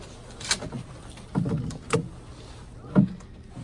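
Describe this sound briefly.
Scattered light clicks and knocks of a shotgun being handled and loaded at a wooden shooting bench, some with a dull thud.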